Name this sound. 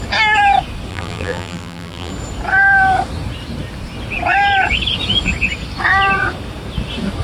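cat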